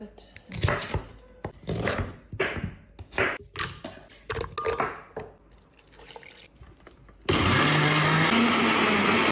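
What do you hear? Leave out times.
A knife chopping an onion on a wooden cutting board, a steady series of cuts.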